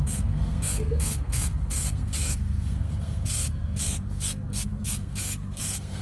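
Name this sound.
spray can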